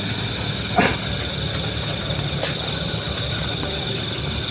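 Night chorus of crickets and other insects: a steady high-pitched trill with rows of evenly pulsing chirps beneath it. A single short knock about a second in.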